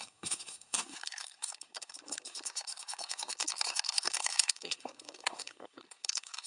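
Quick, close-set clicking of a socket ratchet loosening a 14 mm bolt on a snowmobile's brake caliper, with scattered clinks of wrenches on metal.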